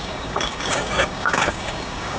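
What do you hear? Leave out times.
Several sharp metallic clinks and knocks as the rear brake caliper and hub parts are handled.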